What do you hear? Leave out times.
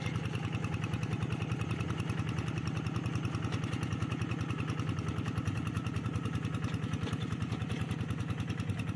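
Kubota diesel engine of a two-wheel hand tractor running steadily with rapid, even firing pulses while it pulls a plough through a flooded rice paddy.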